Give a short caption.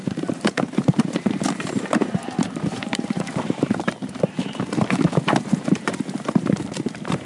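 Hooves of a steady stream of sheep, ewes and lambs, trotting through a chute on dirt: a rapid, irregular clatter of many hoof-falls.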